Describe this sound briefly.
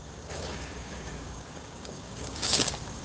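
Steady high trilling of night insects.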